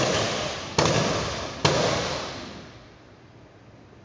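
Three rifle volleys of a ceremonial gun salute, each shot sharp and loud, a little under a second apart. Each rings on with long reverberation in a large hall, the last fading out about a second later.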